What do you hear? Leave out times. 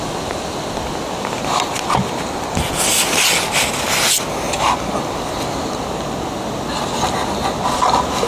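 A few light clicks and short bursts of scraping and rustling as a diecast model locomotive is handled on its plastic display base, over a steady outdoor hiss.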